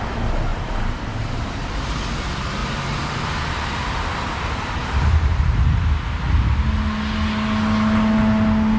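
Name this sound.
traffic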